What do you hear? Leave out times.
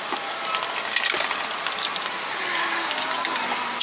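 Plastic masking sheeting crinkling and rustling in scattered sharp clicks as it is handled over a truck windshield.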